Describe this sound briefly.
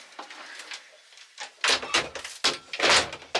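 Wooden inner doors of a small old lift pushed shut by hand.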